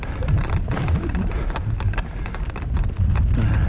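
Wind buffeting and jolting on a head-mounted camera travelling fast over a rough grass track: a steady low rumble with rapid, irregular crackling clicks.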